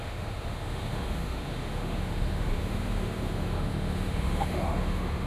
鳳山公有第二零售市場, Fengshan Dist., Kaohsiung City - in traditional market blocks
Walking in traditional market blocks, motorcycle
Kaohsiung City, Taiwan, 30 March, ~10:00